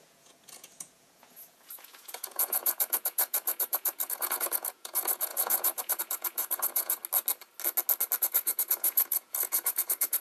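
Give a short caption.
Socket ratchet clicking rapidly as it runs the nuts down onto the steering-arm studs of a swivel housing.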